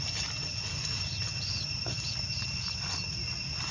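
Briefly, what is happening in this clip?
Steady high insect drone, two unbroken shrill tones, over a low steady rumble, with scattered short clicks and rustles.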